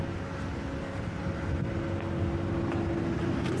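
Steady hum of a car running, with a sharp click about two seconds in.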